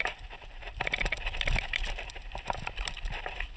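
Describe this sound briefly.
Mountain bike riding fast down a loose gravel and rock trail: tyres crunching over stones, with a dense, irregular clatter and rattle of the bike over the bumps and a steady low rumble underneath.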